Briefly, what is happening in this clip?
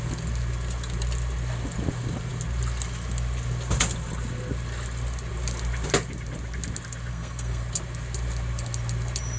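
Fishing boat's engine running steadily with a deep hum, under scattered metallic clinks and knocks from the fishing gear on deck.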